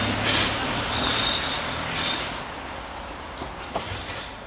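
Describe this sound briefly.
A van driving past close by.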